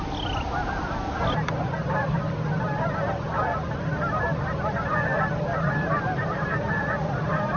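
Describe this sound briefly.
A chorus of waterfowl calls from a large flock.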